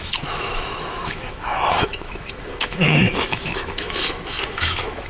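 A man eating ramen noodles with chopsticks: slurping and chewing, with scattered short clicks. About three seconds in there is a brief low vocal 'mm'.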